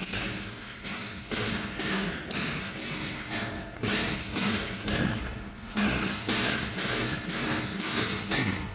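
Footsteps scuffing across a bare, gritty concrete floor at walking pace, about two steps a second, with a short pause about five seconds in.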